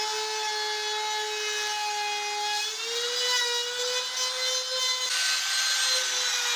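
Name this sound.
router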